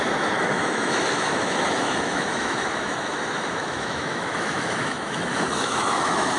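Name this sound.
waves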